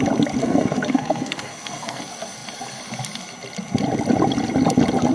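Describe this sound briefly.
Underwater sound picked up by a scuba diver's camera.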